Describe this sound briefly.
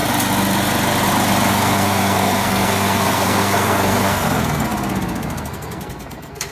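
190cc Briggs & Stratton single-cylinder mower engine running steadily at full speed just after an electric start.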